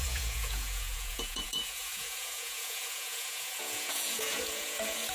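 Mutton curry sizzling in a steaming metal pot while a spoon stirs it, with a few light clinks of the spoon against the pot. There is a low rumble in the first two seconds, and the sizzling hiss is steady throughout.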